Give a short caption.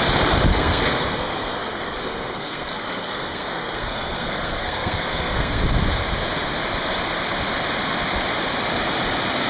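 Ocean surf breaking and washing in, a steady rushing that swells and eases.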